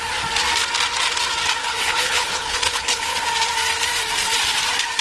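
Several ECO-class electric RC racing boats running at speed across the water: a steady high-pitched whine that wavers slightly as the boats turn, over a constant hiss.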